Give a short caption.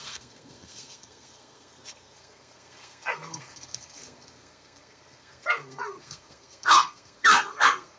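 Small terriers barking and yipping during rough play.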